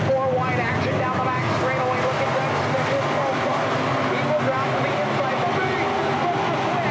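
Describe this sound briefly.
A pack of dirt-track sport modified race cars, V8 engines running together under racing throttle as the field circles the oval. The sound stays loud and steady, with engine pitches rising and falling as cars accelerate past and lift for the turns.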